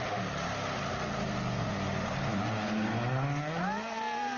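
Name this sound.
rally car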